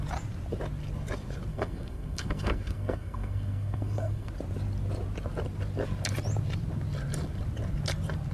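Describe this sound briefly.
A person chewing and biting blanched beef shank close to the microphone, with many sharp wet mouth clicks and smacks scattered throughout, over a low steady hum.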